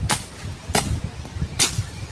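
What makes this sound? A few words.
tool strikes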